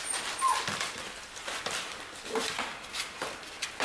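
Goldendoodle puppy mouthing a hand on a lap: soft scattered clicks and rustles, with one short high squeak from the puppy a little under a second in.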